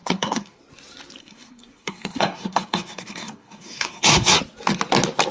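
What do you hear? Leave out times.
Worn faux-leather ear pad being peeled and pried off a Sony MDR-XB950B1 headphone ear cup, rubbing and crinkling against the cup.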